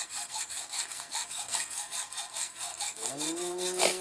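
Fast, even rasping strokes, about four or five a second, like a saw working through wood.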